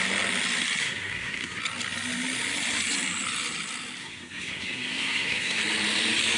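N scale model train running on its track: a steady electric motor whir and hum with rail noise, dipping briefly about halfway.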